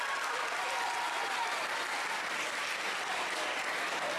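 Audience of schoolchildren applauding steadily, with a few voices calling out over the clapping.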